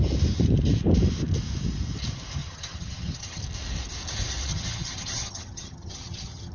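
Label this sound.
coolant tank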